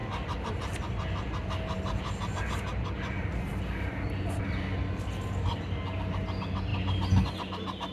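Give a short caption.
Egyptian geese calling: long runs of rapid, rasping pulses, over a steady low hum.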